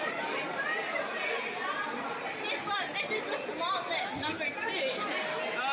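Background chatter of many people talking at once in a large hall, a steady babble of overlapping voices with no single voice standing out.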